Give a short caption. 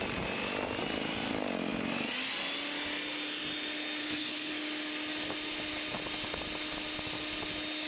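WEN 5662 13.5-amp electric snow thrower running with a steady motor whine that sags in pitch several times and comes back up. The motor is bogging down as the auger chews through heavy, wet snow.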